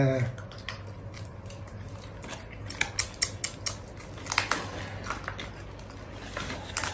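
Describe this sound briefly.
Scattered small clicks and crunches of a monkey chewing and handling dried banana, over a low steady hum.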